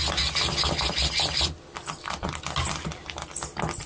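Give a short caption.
Spring whisk scraping and clicking rapidly against the inside of a stainless steel pot while milk is whisked.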